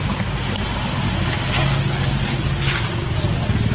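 Steady low motor hum with a few short, high sliding chirps over it.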